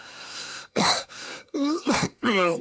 AS012949 disdain
voice of user AS012949
aversion, contempt, despisement, despite, despitefulness, disdain, disgust, human, loathing, male, man, repugnance, repulsion, revulsion, scorn, vocal, voice, wordless